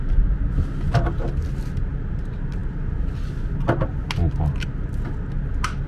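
Plastic blister packaging of a memory card being handled and peeled open, giving a few sharp crinkles and clicks over a steady low background rumble.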